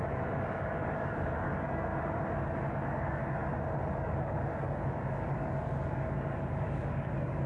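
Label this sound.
diesel locomotive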